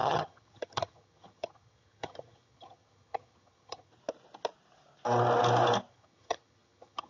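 Domestic electric sewing machine stitching a folded hem in two short runs: one about a second long at the start, another just under a second about five seconds in. Small clicks from handling the fabric and machine come between the runs.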